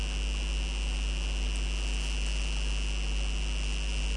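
Steady electrical mains hum picked up by the recording setup, a low drone with a thin steady high whine over faint hiss.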